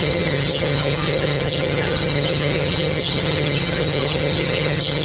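Insects chirping steadily outdoors, a fast pulsing high trill with short high chirps scattered through it, over a steady low hum.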